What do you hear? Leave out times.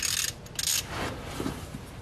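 A few light metal clinks as the slotted socket goes on the nut.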